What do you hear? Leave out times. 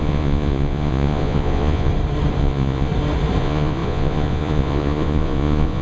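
Suzuki GSX-R 1000's inline-four engine running under way, its note drifting gently up and down with road speed, over a steady rush of wind and road noise at the rider's helmet.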